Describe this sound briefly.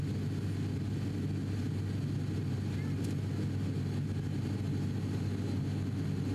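Cabin drone of an ATR 42-600 turboprop in flight: a steady, loud low hum of the propellers and turboprop engine.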